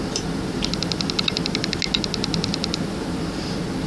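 A rapid, even run of small, sharp clicks, about ten a second for some two seconds, starting just under a second in, over low room tone.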